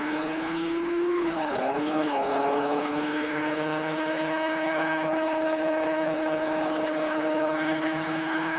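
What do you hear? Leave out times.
An engine revving up and held at high revs.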